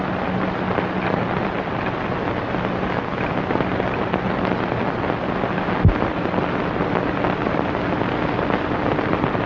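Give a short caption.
Hiss and crackle of an old optical film soundtrack.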